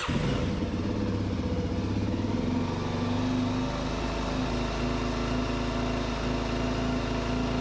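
Suzuki DRZ400S single-cylinder four-stroke engine started on its electric starter: a brief crank, and it catches in under a second. It runs a little unevenly at first, then settles to a steady idle about two and a half seconds in.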